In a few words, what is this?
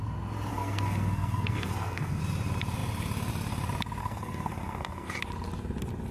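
car engine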